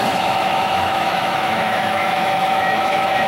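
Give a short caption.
HO-scale model trains running on the layout: a steady whine from the locomotives' electric motors over the rolling noise of wheels on track.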